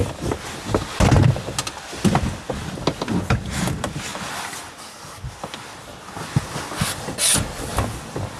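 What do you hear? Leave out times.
Camping gear being handled in a small room: a folding camp chair knocks and clacks as it is folded and hung up.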